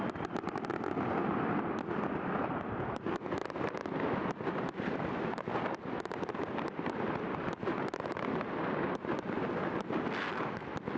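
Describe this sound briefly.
A fireworks display: a dense, continuous barrage of bangs and crackling shell bursts.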